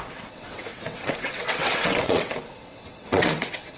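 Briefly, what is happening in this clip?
Tap water running into a plastic watering can in a stainless-steel sink.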